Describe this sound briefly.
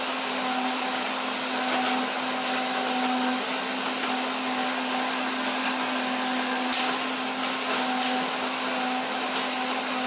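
High-speed countertop blender running at full speed, churning coconut milk with dates, turmeric and ginger into a creamy drink.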